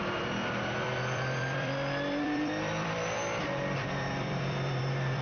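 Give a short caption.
Porsche 997 GT3 Cup's flat-six engine heard from inside the cabin under way.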